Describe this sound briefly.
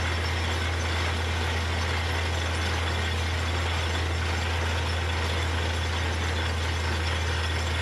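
Truck-mounted borewell drilling rig running steadily: a deep, even engine drone, under a constant hiss and splash of water and cuttings blown up out of the borehole.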